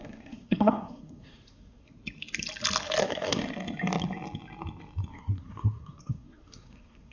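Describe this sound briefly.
Beer glugging from a glass bottle into a pint glass, two separate pours with the foam hissing.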